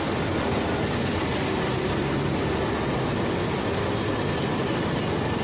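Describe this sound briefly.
Floodwater rushing and pouring over a wall: a loud, steady rush of water.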